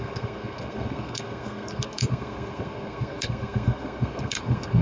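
Knife whittling a hard wooden chopstick: sharp separate clicks as the blade bites and shavings snap off, four louder ones spread over a few seconds with fainter ones between.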